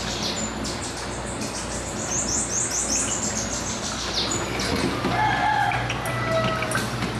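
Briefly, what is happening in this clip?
Birds chirping in repeated bursts with a rooster crowing, over a low steady hum and the gurgling of an electric drip coffee maker brewing.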